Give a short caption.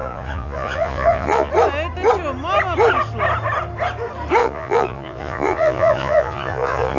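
Many puppies and young dogs barking and yipping at once, their short calls overlapping without a break.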